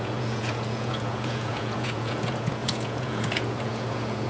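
A metal spoon spreading glazed strawberry filling in a foil pie pan: a few faint, scattered clicks and ticks over a steady low hum.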